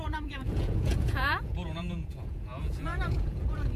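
People talking inside a moving car, over the steady low rumble of the engine and road.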